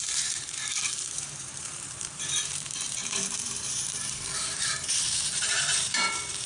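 Beaten egg mixture sizzling in hot oil as it is poured onto an iron tawa, with a wire whisk scraping the last of it out of a glass bowl. A single sharp clink near the end.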